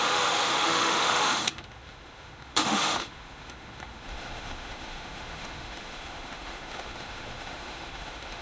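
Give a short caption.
Small electric blender running off a portable power bank that is at the limit of its output, a 200 W blender on a battery rated 150 W and 200 W at most.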